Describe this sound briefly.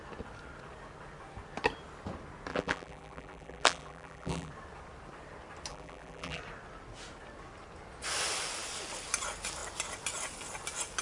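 A metal ladle knocking and scraping in a large iron kadai as chicken perattu is stirred.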